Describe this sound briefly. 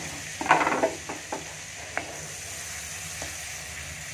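Butter melting and sizzling in a hot kadhai (wok), stirred with a wooden spatula that scrapes and taps against the pan. A steady high sizzle runs under sharp clicks that come throughout.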